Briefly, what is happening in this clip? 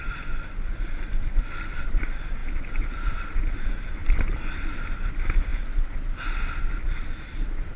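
Wind buffeting on a bike-mounted GoPro microphone over the steady rumble of bicycle tyres on an asphalt path at riding speed.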